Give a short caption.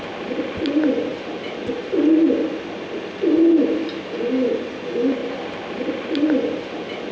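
Pigeons cooing.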